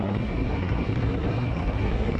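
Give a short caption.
Motorcycle cruising steadily at about 70 to 80 km/h on a gravel road: the engine runs under heavy wind noise on the camera microphone, with a faint high whine held steady throughout.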